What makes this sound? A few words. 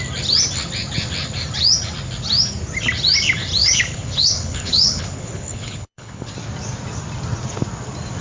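bird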